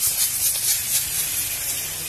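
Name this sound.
aerosol spray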